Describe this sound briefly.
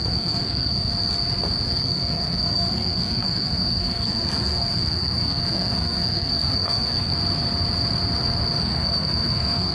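Insects singing steadily at night: one continuous high-pitched chirring tone.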